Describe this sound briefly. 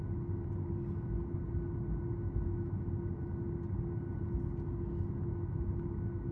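Cabin noise of a Boeing 737 MAX 8 taxiing, its CFM LEAP-1B engines at idle. A steady hum with a clear steady tone, heard from a seat over the wing.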